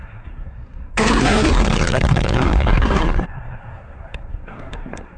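Gunfire in street fighting: a loud, sustained burst of rapid fire for about two seconds that stops abruptly, then scattered single shots, and another burst of fire just before the end.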